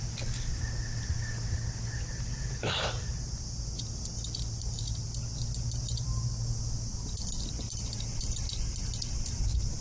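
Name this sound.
bicycle chain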